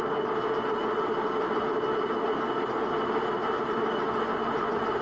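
Metal lathe running steadily: a constant machine drone with a few steady tones from the motor and gear train.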